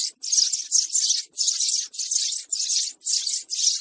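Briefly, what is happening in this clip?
House sparrow chirping without a break.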